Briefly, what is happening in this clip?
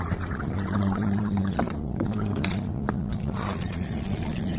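Water trickling and sloshing.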